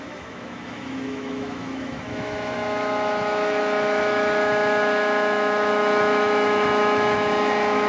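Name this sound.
ship horn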